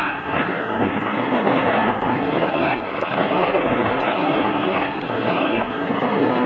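Automatic concrete block production line running: a steady, dense mechanical clatter with a few sharp metal knocks, as the pallet stacker handles pallets of fresh blocks.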